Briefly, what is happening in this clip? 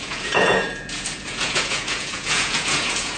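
A spatula scraping and clinking against a stainless steel mixing bowl as meringue is moved into a plastic piping bag.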